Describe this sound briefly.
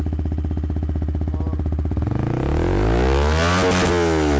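Yamaha R15M's 155 cc single-cylinder engine breathing through an aftermarket full-system exhaust with an R9 muffler. It idles steadily with an even pulse.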